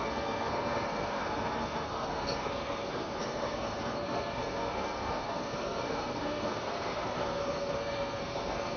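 Steady ventilation and machinery hum in an accelerator tunnel: an even rush of air noise with a few constant tones over it.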